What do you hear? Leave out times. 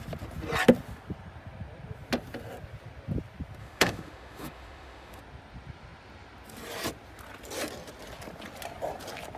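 Handling noise from a plastic fuse box cover: a few separate sharp clicks and knocks with some scraping.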